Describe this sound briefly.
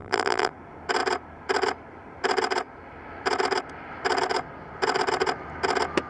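SLR camera shutter clicking over and over, singly and in quick bursts, over the whine and rumble of the Super Guppy Turbine's four Allison turboprop engines as it lands. The low rumble swells before touchdown and the turbine whine sinks slightly in pitch after it.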